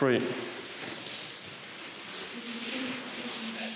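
A man's voice says the count 'three' just after the start, then faint room noise, with a faint steady low hum in the last second and a half.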